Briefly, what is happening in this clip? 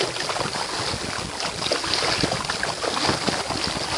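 Loud wind noise buffeting the microphone, over water sloshing around a sit-on-top kayak being paddled.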